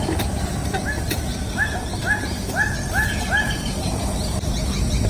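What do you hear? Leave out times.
Garden hoe chopping into soil, giving a few dull knocks.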